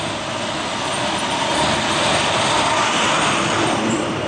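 Heavy truck driving past close by, its noise swelling to the loudest about three seconds in and then fading.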